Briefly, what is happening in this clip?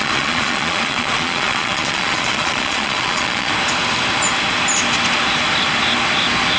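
Steady rushing background noise.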